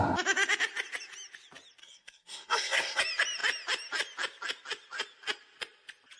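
High-pitched laughter in rapid 'ha-ha-ha' pulses, starting abruptly and loud, breaking off briefly about two seconds in, then a second run of laughs that slows and fades out.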